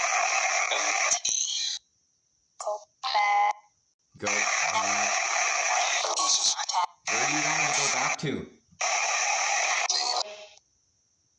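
Necrophonic ghost-box app playing through a phone: abrupt bursts of white noise and chopped radio-like voice fragments smeared with echo and reverb, about five bursts that start and stop sharply. A faint steady high whine sits in the gaps between bursts.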